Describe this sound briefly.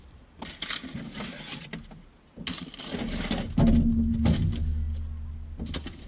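Rubbish being unloaded from the car and dumped: irregular knocks, thumps and clatters.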